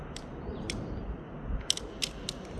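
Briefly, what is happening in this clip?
Light scattered clicks and taps of handling over a low steady background hiss.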